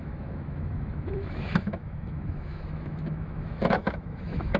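Wind rumbling on the microphone over open water, with a few sharp knocks, the loudest about four seconds in, as the anchor line is handled on the jet ski. A faint steady hum runs underneath for a couple of seconds in the middle.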